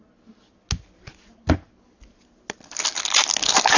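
Two light taps of cards being handled, then from about three seconds in the crinkling tear of a hockey card pack's wrapper being ripped open.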